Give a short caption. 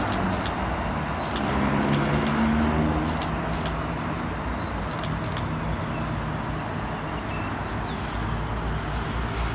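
Steady city road traffic: cars and heavier vehicles running past, engines and tyres.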